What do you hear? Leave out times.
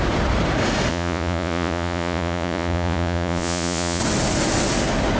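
Steady rushing background noise with no speech.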